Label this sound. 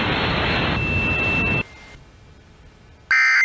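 EAS tones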